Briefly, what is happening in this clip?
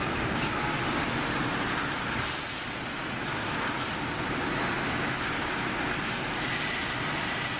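Steel section rolling mill machinery running: a steady, loud mechanical noise from the cooling bed and roller tables.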